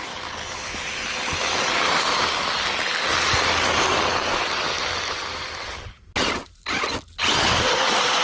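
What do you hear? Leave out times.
Small 3D-printed RC tracked vehicle driving through deep snow: its electric drive motors whine with a faint steady tone while the tracks churn the snow. The sound swells and fades as it comes and goes, and breaks off abruptly a few times.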